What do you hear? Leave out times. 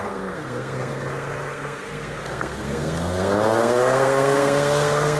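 Two cars accelerating hard away in turn.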